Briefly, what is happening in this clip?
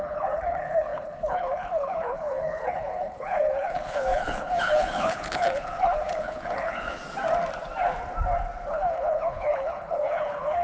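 A pack of beagles baying together on a rabbit's trail, many hound voices overlapping in an unbroken chorus.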